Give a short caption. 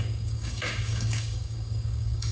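A handful of light, irregular metal clicks as an Allen wrench turns screws down into the table's metal mounting bracket, over a steady low hum.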